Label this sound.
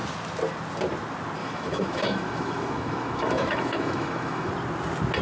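knocks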